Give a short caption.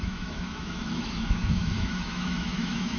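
Saddle-tank steam locomotive passing with a freight train.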